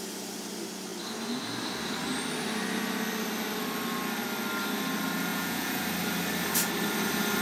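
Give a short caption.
Class 158 diesel multiple unit pulling into the platform, its diesel engine running and growing louder as it draws near.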